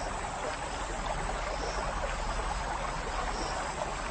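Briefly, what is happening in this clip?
River water trickling and lapping around a crocodile swimming in the shallows, a steady, even splashing.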